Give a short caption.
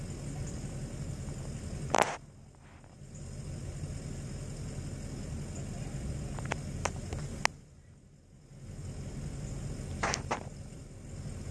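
Road vehicle engine running at low revs.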